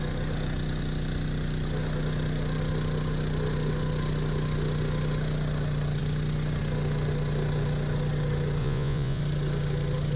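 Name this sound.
ATV engine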